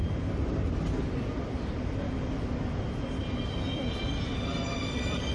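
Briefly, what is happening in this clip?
Steady low rumble inside a Bucharest Metro carriage.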